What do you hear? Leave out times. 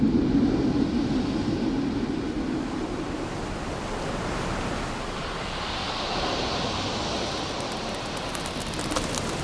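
Sea surf breaking and washing up a sandy beach.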